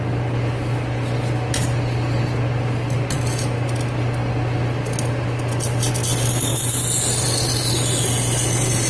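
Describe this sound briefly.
D2 steel knife blade, held at a fixed angle in a clamp-on blade guide, stroked across a bench sharpening stone.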